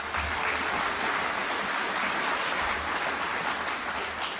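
Large audience applauding steadily, a dense clatter of many hands that dies away near the end.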